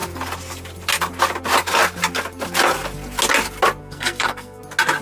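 Cardboard packaging being handled as a boxed electric convector heater is unpacked: cardboard flaps rustling and scraping, and the heater drawn out of its molded pulp inserts, with many short knocks and taps.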